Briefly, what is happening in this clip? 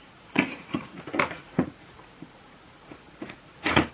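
Irregular clicks, taps and knocks of hard plastic as the body and suction nozzle of a Kärcher WV 2 window vacuum are handled and fitted together on a windowsill, with the motor off.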